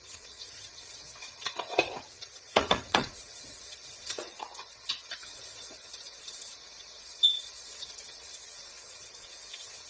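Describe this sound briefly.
Sliced onions and green chillies sizzling in oil in a non-stick pan, with a steady high hiss. A wooden spatula scrapes and taps the pan now and then.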